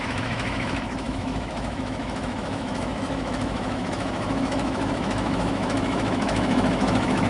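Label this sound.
tractor engine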